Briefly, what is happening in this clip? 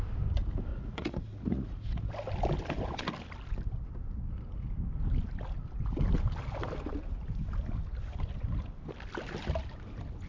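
Water splashing irregularly as a hooked rainbow trout thrashes at the surface beside a kayak and is scooped into a landing net.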